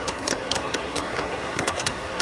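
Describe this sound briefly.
G scale model train running along outdoor garden track, its wheels clicking irregularly over rail joints above a faint, steady rolling noise.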